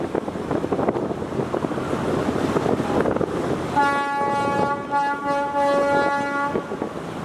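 Wind and choppy river water rushing, with wind buffeting the microphone. About four seconds in, a passenger launch's horn sounds one long blast of several notes at once, lasting nearly three seconds.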